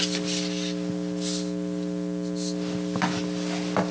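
Steady low electrical hum with faint rustling, and two short sharp clicks about three and four seconds in.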